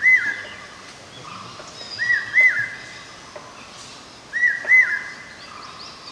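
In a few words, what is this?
bird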